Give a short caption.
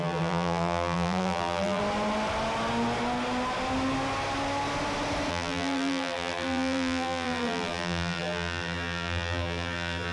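Rotrex-supercharged Honda K20 four-cylinder of a Civic Si pulling at full throttle on a chassis dynamometer.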